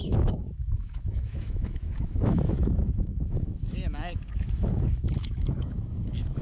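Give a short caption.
Strong wind buffeting the microphone, heard as a steady low rumble.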